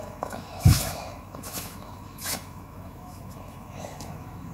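Plastic slime tub being handled: one soft knock about a second in, then a couple of faint short rustles.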